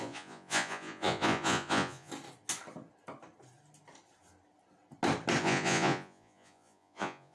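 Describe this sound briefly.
Hand tool worked against the ceiling: bursts of rapid scraping and knocking strokes separated by pauses, with a few brief high rising-and-falling squeaks in between.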